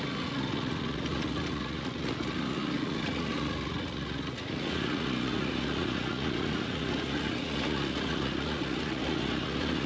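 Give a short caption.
Yamaha FZ motorcycle's single-cylinder engine running while riding slowly over a rough dirt road, with a steady hiss alongside.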